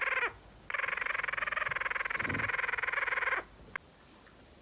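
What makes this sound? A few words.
puppy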